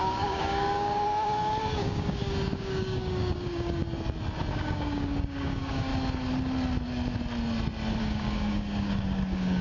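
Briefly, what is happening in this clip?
Kawasaki ZX-10R inline-four sportbike engine heard from the rider's seat over wind rush.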